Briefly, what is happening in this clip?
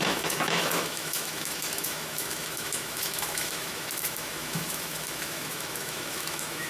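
Egg cooking in a square omelette pan with a faint steady sizzle, broken by a few short bursts of utensils clattering against the metal pan.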